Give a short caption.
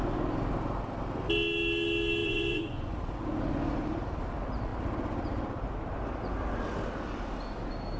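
Steady low rumble of a motorcycle engine and wind while riding in city traffic.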